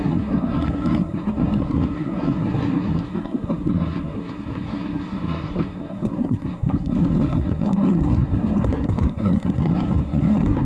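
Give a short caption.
Snowboard sliding fast over packed snow, heard through a camera mounted on the board: a loud steady rumble of the base on the snow with many small knocks from bumps, mixed with wind on the microphone.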